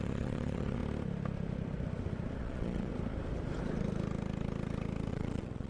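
Go-kart engine running on the track. Its note holds steady, turns uneven about half a second in, settles again and dips briefly near the end.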